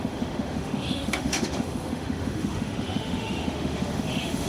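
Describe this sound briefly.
A steady low engine rumble runs throughout.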